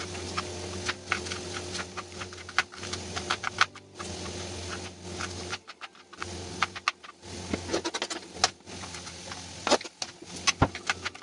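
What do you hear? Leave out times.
Kitchen knife slicing red onions on a plastic cutting board: quick, uneven runs of sharp taps as the blade hits the board. A steady low hum runs underneath.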